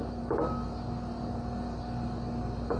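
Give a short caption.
Light clicks of fingers against a white ceramic bowl, some leaving a short ring.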